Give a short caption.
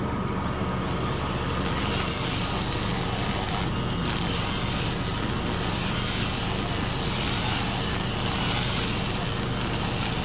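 Mahindra 1626 compact diesel tractor running steadily at working speed while cutting brush in a pasture.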